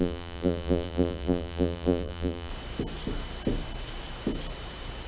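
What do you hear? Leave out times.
Marker writing on a whiteboard.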